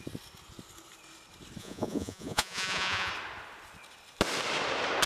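Silver salute mortar shells firing from a mortar rack: after a few soft thuds, a sharp bang about two and a half seconds in, followed by a long, fading hiss. Two more sharp bangs come near the end, the first with another sustained hissing tail.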